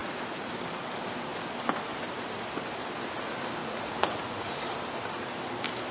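A steady hiss, even and rain-like, with a few sharp ticks scattered through it, about four in all.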